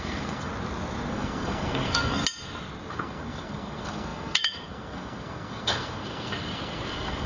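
A few sharp metallic clicks and taps from marking tools set against a steel brake disc, over a steady background rumble.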